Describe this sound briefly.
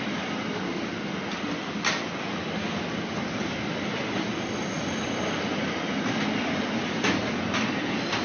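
Intermodal freight train's container wagons rolling past with a steady rumble of wheels on rail.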